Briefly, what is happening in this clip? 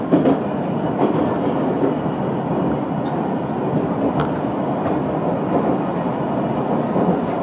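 Limited express train running on the Yosan Line, heard from inside the passenger car: a steady rumble of wheels on rail.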